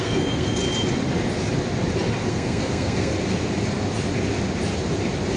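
Steady low rumble of subway station ambience, with a short, thin high tone a moment in that lasts under a second.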